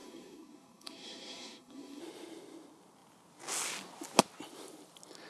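A golf club strikes the bunker sand once, a sharp thud about four seconds in, as an explosion shot splashes the ball out over a steep lip. Before it, faint breathy rustling.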